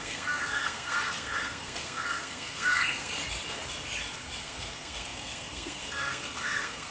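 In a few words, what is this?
myna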